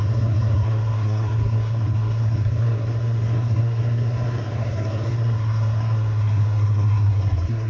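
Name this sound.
motorcycle engine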